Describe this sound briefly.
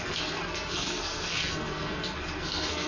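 Handheld shower head spraying water onto a small dog's wet, soapy fur, rinsing off the shampoo: a steady spray with irregular splashes as the water runs through the coat.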